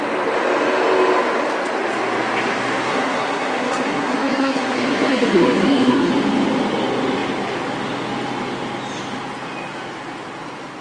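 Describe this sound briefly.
A vehicle passing outside.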